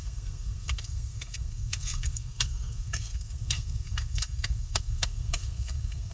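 Wood fire crackling in a stone fireplace, with sharp, irregular pops a few times a second over a steady low rumble.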